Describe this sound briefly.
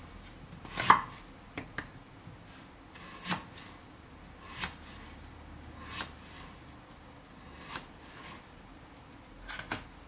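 Kitchen knife chopping a peeled potato on a wooden cutting board.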